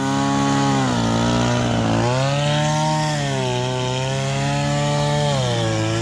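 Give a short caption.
Small two-stroke petrol engine of a Titan 26cc multi-tool strimmer running, its pitch rising and falling over and over as the throttle is worked while cutting.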